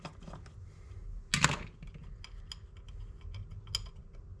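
Light metallic clicks and taps from a screwdriver backing a small screw out of an S&S Super B carburetor's aluminum body, with fingers handling the small parts, and one louder clatter about one and a half seconds in.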